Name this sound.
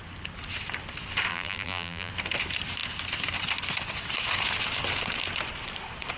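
paper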